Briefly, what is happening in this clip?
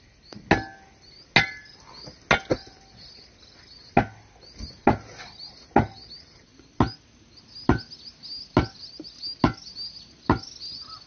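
Chopping.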